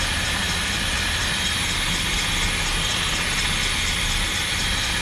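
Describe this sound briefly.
Helicopter running steadily in flight: a constant rumble with a steady high whine, with no change in pace.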